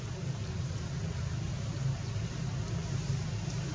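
Steady low rumble with a faint hiss behind it, unchanging and with no distinct events.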